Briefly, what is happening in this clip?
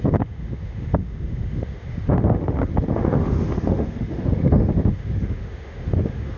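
Wind buffeting a phone's microphone in uneven, gusty rushes, heavy at the low end.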